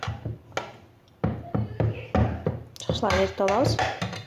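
A metal spoon stirring in a metal saucepan of water and melting butter, giving a string of separate clinks and scrapes against the pan. Speech follows near the end.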